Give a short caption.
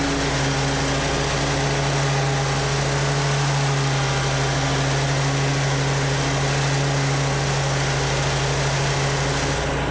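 Toro Z-Master 4000 zero-turn mower running at mowing speed with its blades engaged: a loud, steady, constant low engine hum with no changes in pitch.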